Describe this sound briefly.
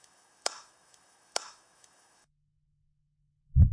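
Pops of a Steradent-fizz mini rocket, a small plastic sample bottle whose cap is blown off by gas pressure.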